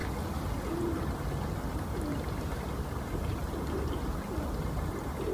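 Domestic fancy pigeons cooing softly, a few short low coos, over a steady low rumble.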